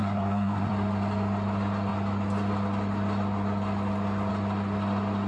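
Optimum 3008 bench lathe running steadily at its slowest spindle speed, 68 rpm, during machine tapping: a steady motor hum.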